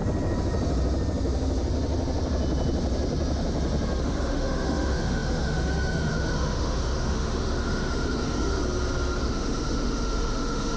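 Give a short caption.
Helicopter rotor and engine heard from inside a doors-off cabin: a loud, steady low rumble with wind noise.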